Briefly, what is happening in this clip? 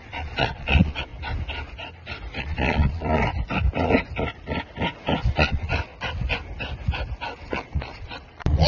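Dog panting hard while playing tug with a toy, with rough handling bumps and rustle.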